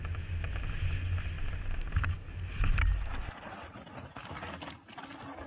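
Mountain bike descending a dirt trail, heard from a helmet camera: wind rumbling on the microphone with rattles and clicks from the ride, and a loud knock a little over two and a half seconds in. Then the sound cuts to quieter outdoor noise with faint clicks as another rider comes down the trail.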